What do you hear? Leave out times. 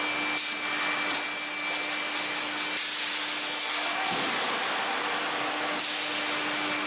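Automatic hot-forging press line running.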